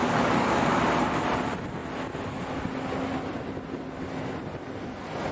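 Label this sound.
truck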